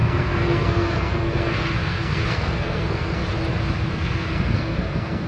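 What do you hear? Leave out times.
Boeing 747-400 freighter's four jet engines on the landing roll.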